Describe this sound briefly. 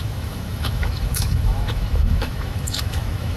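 A person chewing a mouthful of crunchy shredded green papaya salad, close up, with several short sharp crunches among the steady chewing.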